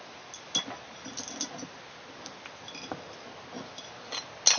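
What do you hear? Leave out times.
Scattered light clinks and taps of dishes, glass and utensils being handled, in small clusters with a quiet stretch between.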